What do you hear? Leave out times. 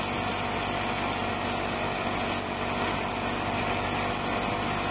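Fiat 480 tractor's diesel engine running steadily while driving a thresher, the drum and blower fan adding a continuous whirring drone as crop is threshed.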